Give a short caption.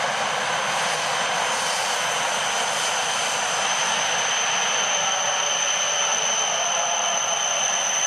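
A Shinkansen train running slowly along an underground station platform.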